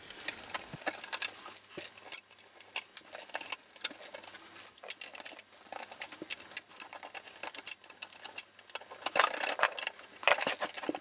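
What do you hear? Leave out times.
A small screwdriver working tiny slotted screws out of a metal avionics module.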